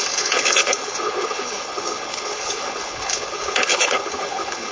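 Two short bouts of quick, scratchy rustling, about three seconds apart, over a faint background hiss.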